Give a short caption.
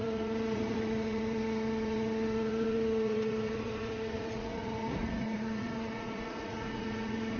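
Hydraulic cardboard baler's electric motor and hydraulic pump running, a steady pitched hum with overtones.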